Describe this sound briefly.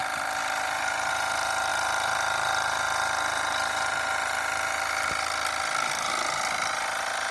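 SteamCo STC-01 model steam engine running steadily under steam: an even, continuous mechanical whir with hiss above it.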